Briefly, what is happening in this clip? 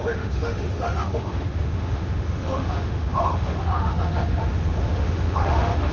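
Inside the cabin of a moving front-and-rear-door route bus: the diesel engine's steady low rumble and road noise as it drives, with passengers talking quietly in the background.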